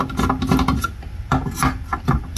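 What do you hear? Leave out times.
Small screwdriver working the screws that hold a CPU cooler fan to its heatsink: irregular light clicks and scrapes of metal on screw heads and the plastic fan frame.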